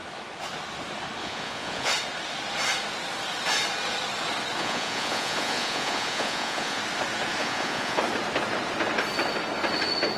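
Class EF210 electric locomotive running light, its wheels clacking over rail joints: three clacks about two to three and a half seconds in, then a quicker run of clacks from about eight and a half seconds in. A brief high wheel squeal comes near the end.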